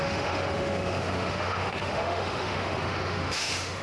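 Fire engine idling close by with a steady low hum, and a short hiss of released air, like an air brake, about three and a half seconds in.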